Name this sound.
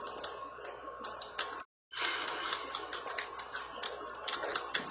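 phone keypad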